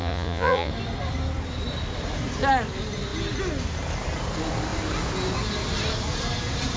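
Crowd of people talking indistinctly over a steady low rumble, with a voice calling out briefly about half a second in and again about two and a half seconds in.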